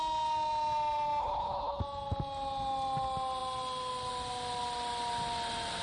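Dam flood-warning siren sounding one long tone that slowly falls in pitch, warning the settlements downstream that the spillway gates are being opened. Under it is the steady rush of water pouring through the dam's open spillway gates.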